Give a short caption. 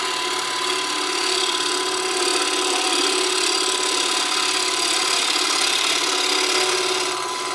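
A bowl gouge cutting a very dry elm bowl blank spinning on a wood lathe at about 1,000 RPM: a steady shearing hiss of the cut over the lathe motor's hum, starting abruptly just after the opening. The cut is truing the blank, bringing it almost round.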